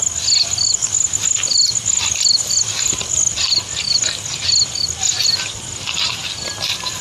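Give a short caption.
Night chorus of crickets: a steady high-pitched trill.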